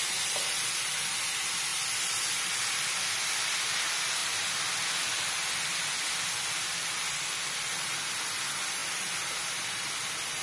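A boiled and blended cabbage, tomato and lentil mixture is poured into hot oil with a spice tempering of garlic, dried chillies, mustard seeds, cumin and curry leaves, and it sizzles with a loud, steady hiss. The hiss starts abruptly as the liquid hits the oil.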